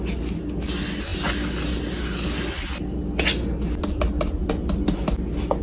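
Hands rolling and shaping a ball of bread dough, the dough and skin rubbing with a soft hiss for a couple of seconds. About halfway through comes a string of light clicks and taps as a metal bench scraper and fingers meet the wooden cutting board.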